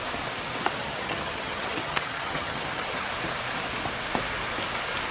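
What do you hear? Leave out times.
Steady rain falling, with a handful of single drops ticking sharply close by at irregular moments.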